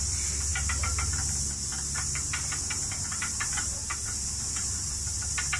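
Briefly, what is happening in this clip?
Cicadas droning in a steady high hiss, with patches of fast clicking coming and going.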